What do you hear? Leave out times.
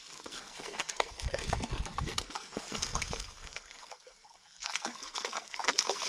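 A hooked trout splashing at the surface of shallow lake water as it is played in close and netted.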